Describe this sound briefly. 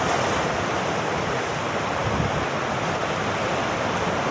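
Sea surf breaking and washing over rocks: a continuous rushing that swells and eases.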